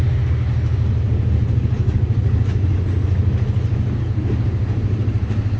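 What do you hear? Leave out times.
Diesel switcher locomotive's engine running with a steady low drone as it pulls a short train of freight cars past at low speed.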